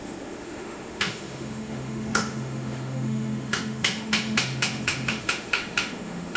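Knife chopping ridge gourd on a cutting board: a couple of separate cuts, then a quick run of about four chops a second, and two more near the end.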